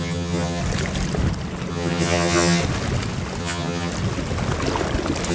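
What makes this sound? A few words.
ferry engine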